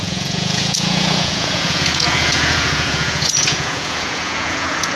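Food-stall ambience: a steady low engine hum, with a few sharp clicks of metal utensils against stainless steel bowls and crab shells as raw seafood is cut for a spicy salad.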